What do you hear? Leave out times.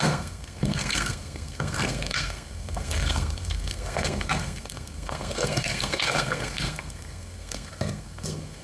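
Silicone spatula stirring thick, bead-filled slime in a glass dish.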